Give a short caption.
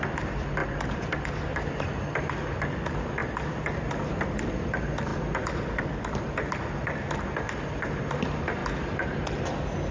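Table tennis rally.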